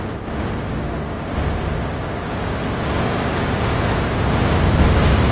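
Steady rushing noise, wind buffeting the microphone, with an unsteady low rumble that grows a little louder near the end.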